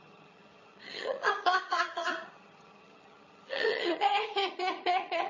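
A woman laughing in two bouts of quick pulsing laughter, one starting about half a second in and a longer one near three and a half seconds in.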